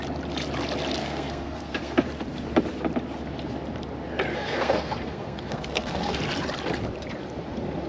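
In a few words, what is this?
kayak paddle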